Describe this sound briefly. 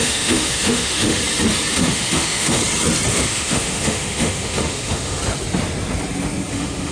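Austerity 0-6-0 saddle-tank steam locomotive starting a train away: a burst of steam hiss.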